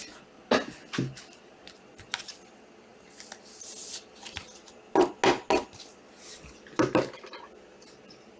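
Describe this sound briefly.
Trading cards and their packs being handled at close range: scattered sharp taps and clicks of card stock being flipped and set down, with a couple of short papery rustles of a torn wrapper.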